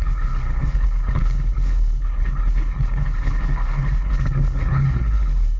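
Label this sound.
ATV engine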